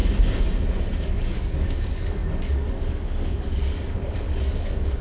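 Inside a Tatra KT4D tram as it runs along the track: a steady low rumble of wheels on rails and running gear under a constant cabin noise. A brief faint high squeak comes about halfway through.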